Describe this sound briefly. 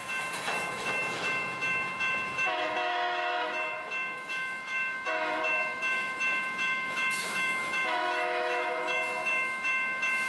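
Freight train passing through a grade crossing. The crossing signal bells ring steadily, wheels clatter over the rails as the cars roll by, and the lead locomotive's multi-note air horn sounds about seven separate blasts, mostly long, a few short.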